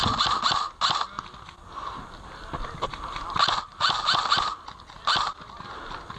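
Airsoft rifle firing in rapid bursts of sharp clicking shots, about seven a second: a burst of about two seconds at the start, a shorter burst about halfway through, and one more brief shot near the end.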